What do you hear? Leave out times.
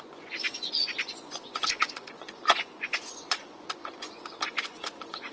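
Chickens pecking at sweetcorn and tomatoes in a hanging wire treat cage: a fast, uneven run of sharp pecking clicks.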